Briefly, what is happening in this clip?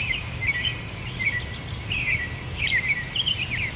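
Many small birds chirping and twittering in quick, overlapping calls over a steady low rumble.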